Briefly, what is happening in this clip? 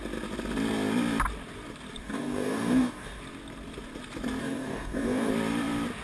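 Dirt bike engine revving up and down over and over as it is ridden over a rough trail.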